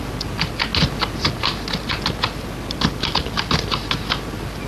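Computer keyboard typing: a run of quick, faint keystrokes entering a password, with a short pause partway through, stopping about a second before the end.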